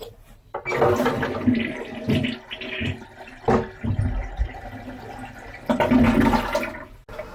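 Toilet flushing, water rushing through the cistern and bowl in surges, with a single sharp click a little past the middle; the water supply to the cistern has just been turned on.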